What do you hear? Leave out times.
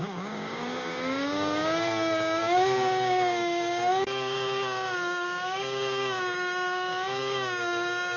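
Husqvarna two-stroke chainsaw cutting through a log, its engine held high with a wavering pitch under load.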